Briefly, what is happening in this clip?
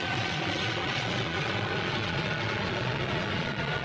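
Swiss Airbus A220 climbing out after take-off, its Pratt & Whitney PW1500G geared turbofans at take-off thrust: a steady, loud jet rush with thin whining tones that slowly fall in pitch as it passes.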